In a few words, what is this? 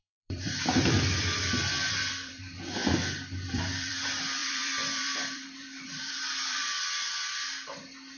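sandpaper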